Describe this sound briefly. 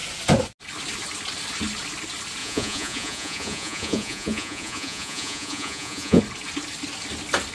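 Water running steadily with scattered knocks and clinks.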